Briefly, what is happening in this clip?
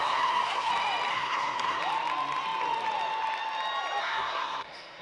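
Live basketball game sound on a hardwood gym court: the ball bouncing, sneakers squeaking in short repeated chirps, and voices calling out from players and spectators.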